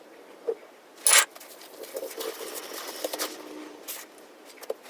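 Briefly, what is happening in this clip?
Bamboo sushi mat rustling and clicking as a sushi roll is rolled and pressed in it.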